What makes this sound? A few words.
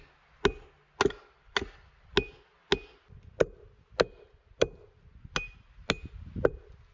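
hatchet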